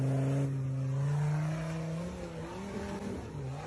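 Off-road 4x4's engine held at high revs under full throttle as it drives through a water hole and up a steep dirt climb; the pitch holds steady for about two seconds, then wavers up and down as the vehicle bounces up the slope.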